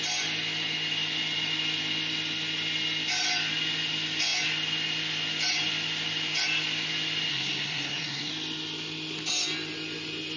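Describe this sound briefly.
Electric table circular saw running steadily while branches are pushed through the blade to cut firewood. About seven short cuts rise above the steady motor-and-blade hum.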